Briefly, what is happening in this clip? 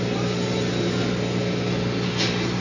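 A steady low hum at an even level, with a few sharp isolated clicks.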